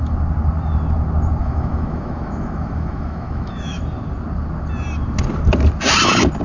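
A fishing kayak under way on a lake, with a low steady hum that fades about five and a half seconds in, a few faint high bird chirps, and a short loud burst of rushing noise just after the hum fades.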